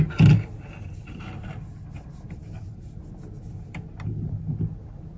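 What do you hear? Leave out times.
Close handling noise.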